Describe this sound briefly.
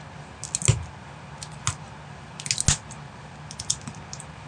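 Plastic building bricks clicking and snapping together as fingers press parts onto one another and handle them: irregular sharp clicks, a few at a time with gaps between, over a faint steady hum.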